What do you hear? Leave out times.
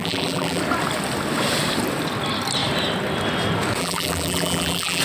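Fine white sand poured in streams into a plastic tub of water.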